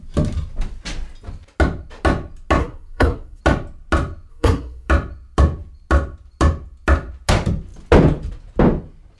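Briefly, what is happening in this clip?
Hammer knocking on wood.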